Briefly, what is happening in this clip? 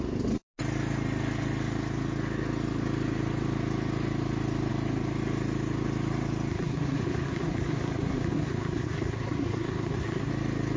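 Cub Cadet XT1 riding lawn mower engine running steadily as the mower drives along.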